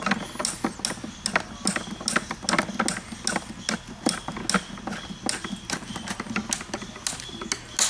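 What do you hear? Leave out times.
Phillips screwdriver turning a screw into the plastic base of an instrument housing.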